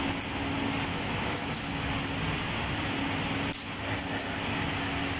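Light metallic clinks and rattles of V-brake arms being handled and set down: a few scattered clicks, a short cluster around the second second and one sharper click about three and a half seconds in. Under them runs a steady background hum.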